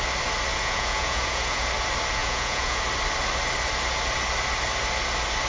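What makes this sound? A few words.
hair dryer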